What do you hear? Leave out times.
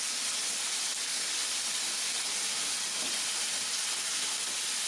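Chicken pieces sizzling in oil in a frying pan, a steady hiss, with a few faint knocks.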